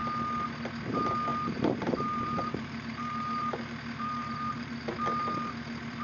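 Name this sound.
skid steer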